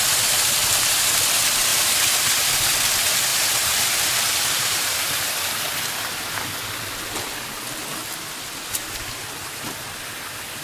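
Steady rush of water in a mountain stream, an even hiss that eases off a little in the second half.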